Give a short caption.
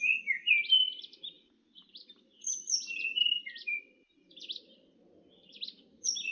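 Songbirds singing.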